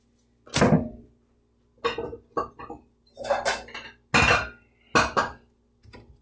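Kitchen handling noises: a grinder set down and a glass bowl taken from a cupboard and put on the countertop. About seven separate short knocks and clinks, the loudest about half a second in.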